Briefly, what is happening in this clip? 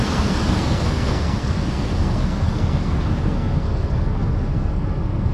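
Automatic car wash heard from inside the car: a steady rush of water spray and cloth brushes washing over the body and windshield, over a low machinery rumble.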